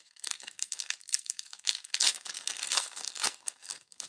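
Foil wrapper of a Magic: The Gathering booster pack crinkling as it is torn open by hand: dense, irregular crackling that stops shortly before the end.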